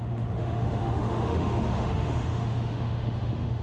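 An EMS SUV driving past without a siren: engine and tyre noise swelling to a peak about two seconds in, then fading, over a steady low hum.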